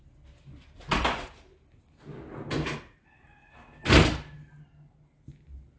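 Three loud, short knocks and rustles, about one, two and a half, and four seconds in, as a pet feeding bottle with a rubber nipple is handled close while a cat licks and mouths the nipple.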